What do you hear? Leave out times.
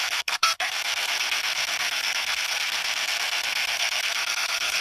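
Steady radio static hiss, cut a few times by brief dropouts to silence, with faint fragments of voice showing through now and then.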